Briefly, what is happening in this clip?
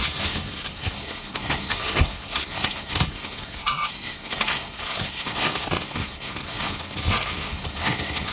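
Rough collie puppies scuffling and playing on newspaper.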